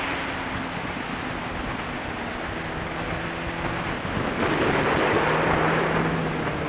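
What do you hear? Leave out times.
Sport bike engine running under way.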